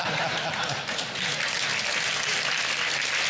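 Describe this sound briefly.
Audience laughter giving way to a round of applause: many hands clapping.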